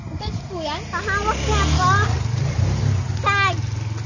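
A young child's voice making short, high, wordless sounds twice, with a longer run about a second in and one brief high call near the end, over a steady low rumble.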